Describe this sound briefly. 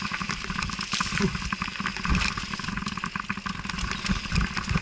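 Mountain bike riding down a rough, muddy dirt trail.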